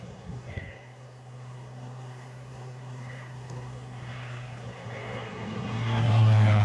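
A motor vehicle's engine running with a steady low hum that grows much louder over the last two seconds.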